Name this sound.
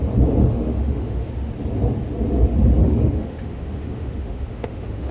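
thunder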